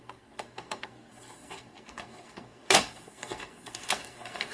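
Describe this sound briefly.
Scattered plastic clicks and clacks from a VCR's cassette carriage as a jammed VHS tape that will not eject is worked free by hand, over a faint steady low hum.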